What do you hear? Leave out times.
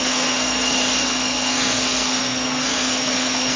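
CAT 1800 PSI, 2.0 GPM electric pressure washer by Active running under load with the trigger held, a steady motor-and-pump hum under the hiss of the spray on concrete.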